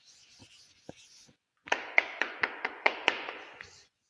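A board duster rubbing briskly back and forth across a chalkboard, a scraping noise with about four sharp strokes a second, beginning about halfway through after a few faint knocks.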